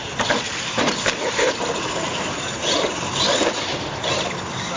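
Radio-controlled monster truck driving on concrete, its motor and tyres making a string of short bursts of noise as the throttle is worked.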